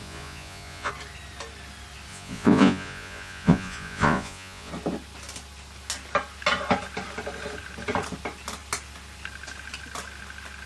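Knocks and clicks of small metal model steam engine parts being handled and set down on a workbench. The loudest is a pair of sharp knocks about two and a half seconds in, followed by scattered lighter clicks.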